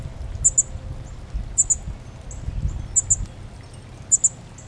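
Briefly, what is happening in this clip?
Northern cardinal fledgling calling.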